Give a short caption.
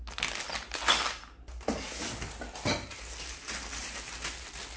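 Black metal brackets and poles of a North Bayou mobile TV stand clinking and clanking as they are lifted out of the box, with plastic packaging rustling.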